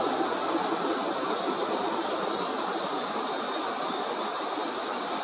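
Steady rushing outdoor background noise with no distinct calls, splashes or other events.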